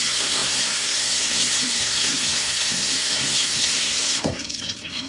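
Bathroom sink tap running warm water into the basin while a makeup removal cloth is wetted under the stream; the tap is shut off suddenly about four seconds in.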